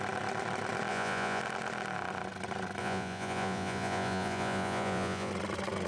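Honda Tiger motorcycle's rebuilt single-cylinder engine, bored up to 270cc, running steadily and loud, with a brief dip in the sound about two seconds in.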